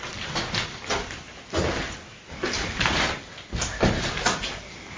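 Irregular scuffing footsteps, scrapes and knocks on a gritty, debris-strewn floor, with several louder scrapes in the second half.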